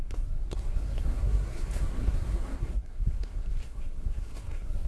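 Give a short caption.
Cat licking its fur as it grooms itself close to the microphone: a string of small, irregular mouth clicks over a steady low rumble.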